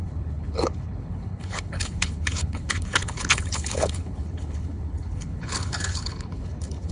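Quick clicks and scrapes as a freshly caught pufferfish is handled and dropped onto the paving tiles, most of them in a short run in the middle, over a steady low rumble.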